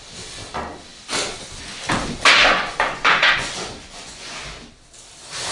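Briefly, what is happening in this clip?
Large corrugated cardboard shipping box being lifted up off its wooden pallet.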